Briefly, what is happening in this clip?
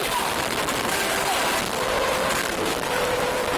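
Live arena concert recorded on a phone, overloaded into a loud, distorted roar of the sound system and crowd, with faint held sung notes showing through.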